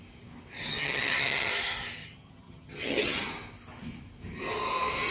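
A person's audible ujjayi breathing during a yoga flow: two long hissing breaths with a short, sharper breath between them.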